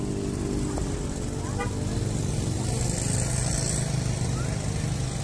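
Road traffic: small motorcycle engines running steadily as the motorcycles pass.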